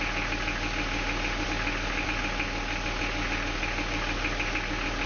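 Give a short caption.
Vehicle engine idling steadily.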